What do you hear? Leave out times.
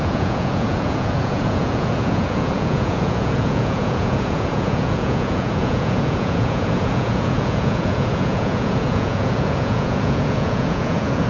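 Roar of Godchinmalki Falls in flood, a wide curtain of muddy floodwater pouring over the rock ledge: a loud, steady rush.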